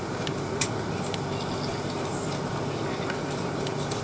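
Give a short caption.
Steady cabin noise inside an Airbus A330-200 rolling along on the ground: an even rumble with a low engine hum from its Rolls-Royce Trent 700 engines at low thrust, and a few brief knocks and rattles.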